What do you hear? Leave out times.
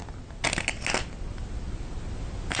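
A Kinder Joy egg being unwrapped by hand: its foil wrapper crinkles and tears, with sharp clicks and cracks from the plastic egg.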